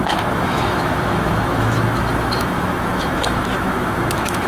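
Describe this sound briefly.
A few sharp, light clicks and ticks of small knife screws and a small screwdriver being handled against a folding knife's handle during reassembly, over a steady background hiss.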